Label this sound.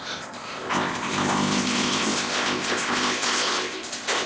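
garage door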